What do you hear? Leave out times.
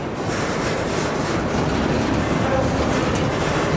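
Freight train of covered hopper and tank cars rolling past at a grade crossing, a steady rumble of wheels on rail with clickety-clack over the joints.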